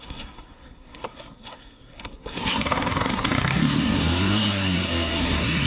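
Mercury 3.5 hp outboard motor being pull-started: a few light clicks and knocks, then it catches about two and a half seconds in and runs, its pitch wavering up and down before settling into a steadier run.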